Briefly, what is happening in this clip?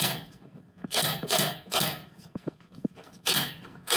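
Pneumatic nail gun firing nails into pine pallet boards, in quick bursts of two to five sharp shots with short pauses between.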